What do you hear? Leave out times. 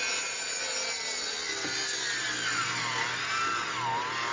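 Circular saw cutting through wooden fence pickets, its motor whine dipping and recovering several times under load.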